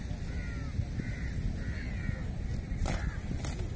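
Crows cawing several times in short calls over a steady low rumble, with one sharp noise about three seconds in.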